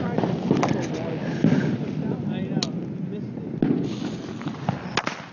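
Firecrackers popping: a few sharp cracks spaced a second or two apart, with fainter pops between them.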